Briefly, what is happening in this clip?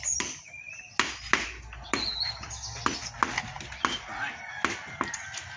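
Irregular sharp knocks and taps of timber from workers fitting wooden formwork boards and braces around concrete columns. Small birds chirp now and then in short rising calls.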